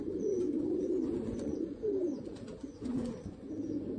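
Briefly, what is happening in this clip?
Several domestic pigeons cooing together in a loft, a steady overlapping warble of low calls rising and falling in pitch.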